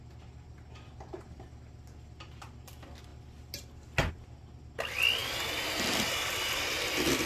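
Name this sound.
hand mixer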